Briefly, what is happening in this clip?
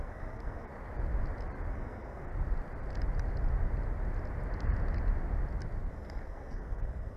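Wind rumbling on an outdoor camera microphone.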